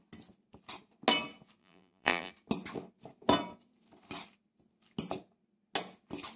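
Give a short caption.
A metal utensil clinking and scraping against a stainless steel mixing bowl as spaghetti is stirred into the carbonara sauce.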